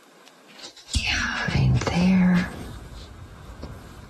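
A woman's voice softly whispering or murmuring to herself, about a second in, for about a second and a half; no words come through clearly.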